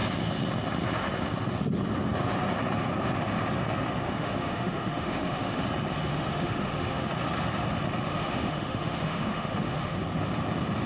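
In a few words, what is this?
fireworks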